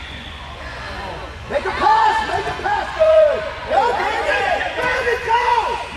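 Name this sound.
crowd voices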